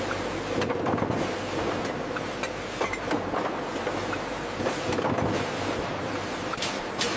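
Bottle-handling machine on a bottling line running: a steady mechanical hiss and hum with irregular sharp clicks and clacks of its moving parts, the sharpest near the end.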